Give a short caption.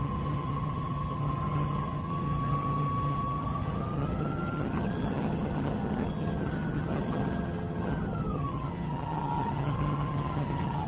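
Brushless electric motor and propeller of an Apprentice S 15e RC trainer plane whining in flight over heavy wind rush on the microphone. The whine's pitch follows the throttle.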